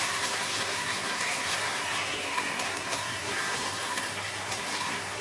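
Chicken and potatoes in masala frying in a steel kadai, a steady sizzle with a few light knocks of a spatula stirring, over a constant low hum.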